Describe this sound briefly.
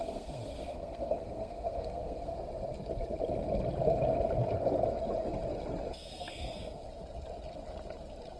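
Underwater sound of a scuba diver breathing through a regulator: gurgling rushes of exhaled bubbles a few times, with short hisses of inhalation between them.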